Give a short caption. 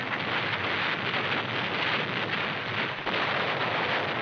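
Continuous rumbling roar of a naval bombardment, a dense steady wash of noise in which no single shot stands out.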